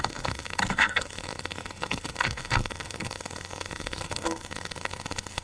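Scattered scrapes and sharp knocks, loudest about two seconds in, over a steady low hum.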